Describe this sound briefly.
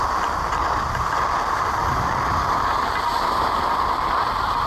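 Skis running down a snow piste, with wind rushing over the action camera's microphone.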